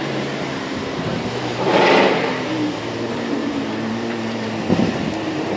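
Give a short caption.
An engine running steadily, its hum stepping in pitch a few times.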